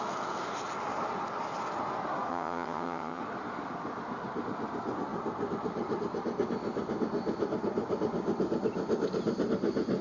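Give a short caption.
NZR A class steam locomotive A 428 working a passenger train past, its exhaust beating rapidly under load.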